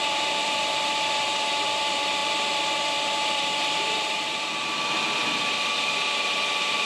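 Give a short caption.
Electric motor of a workshop machine running with a steady whine.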